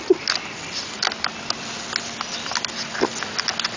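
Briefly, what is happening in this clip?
Smooth fox terrier puppy pattering and rustling about in the grass.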